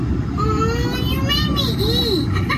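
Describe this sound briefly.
Steady low rumble inside the ride submarine's cabin, with high-pitched children's voices chattering over it in no clear words.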